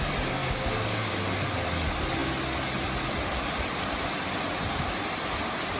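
Small waterfall's water pouring over a rock slab into a pool, a steady rush.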